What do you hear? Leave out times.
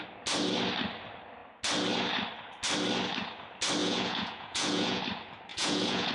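Gunshots fired at a pumpkin target.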